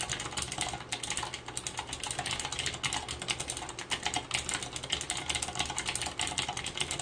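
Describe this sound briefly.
Typing on an OLKB Planck 40% ortholinear keyboard fitted with Cherry MX Green clicky switches in a stainless steel plate and aluminium case: a dense, steady stream of key clicks.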